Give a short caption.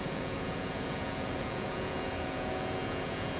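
John Deere combine's diesel engine running steadily as the combine creeps forward, a constant engine note that grows slightly louder as it draws close.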